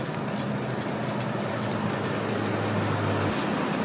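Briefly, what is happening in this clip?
Food sizzling steadily on a flat-top griddle.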